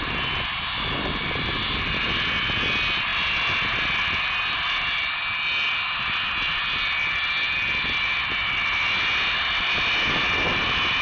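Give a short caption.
The four Progress D-18T turbofans of an Antonov An-124 Ruslan taxiing: a loud, steady jet whine with several held high tones over a low rumble, growing slightly louder.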